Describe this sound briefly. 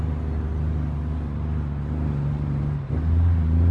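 Heavy diesel dump truck engine heard from inside its cab while driving, running loud and steady under load. The engine note breaks off briefly a few times and picks up again at a new pitch as gears are shifted.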